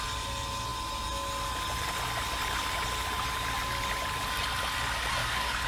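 Battery-powered mini water pump running with a steady whine, its stream of water splashing into a small model pond.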